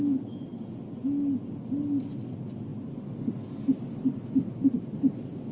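Great horned owl hooting: three longer, low hoots followed by a quicker run of six short hoots.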